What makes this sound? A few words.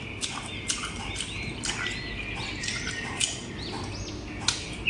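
chewing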